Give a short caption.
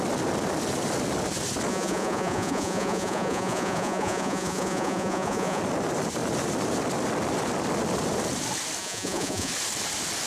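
Wind buffeting the microphone over the rush of churning surf, a steady dense noise.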